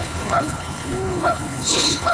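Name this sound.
goose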